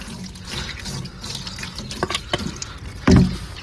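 Water from a hose pipe running and splashing against the inside wall of a styrofoam box as it is rinsed clean, with one loud thump a little over three seconds in.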